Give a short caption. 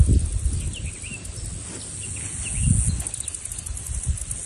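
Rural outdoor ambience.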